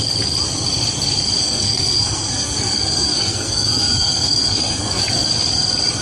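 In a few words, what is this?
insect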